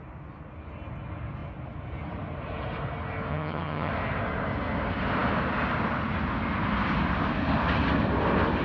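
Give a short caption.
McDonnell Douglas MD-83's two rear-mounted Pratt & Whitney JT8D turbofans at takeoff power through the takeoff roll, lift-off and climb-out.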